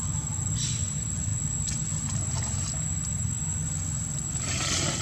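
A steady low hum, like an engine idling, under a constant thin high-pitched whine, with a few short rustling noises; the longest and loudest comes near the end.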